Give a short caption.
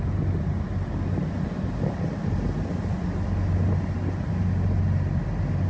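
Lifeboat's diesel engines running with a steady low drone, under the rush of wind on the microphone and heavy sea.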